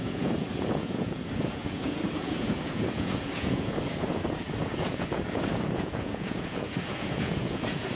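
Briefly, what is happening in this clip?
Bulleid West Country class light pacific 34092 City of Wells, an unrebuilt three-cylinder steam locomotive, working hard up a steep gradient. Its exhaust beats mix with the carriage wheels clattering over the rails and wind on the microphone.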